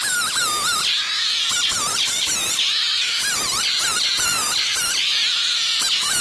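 REZER FGS-5200MG 52 cc two-stroke chainsaw cutting through firewood logs at high revs, the engine pitch wavering up and down as the chain bites into the wood.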